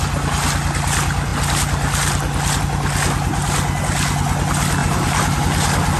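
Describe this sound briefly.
A tube well's pump engine running with a steady low drone, while water gushes from its outlet into the irrigation channel.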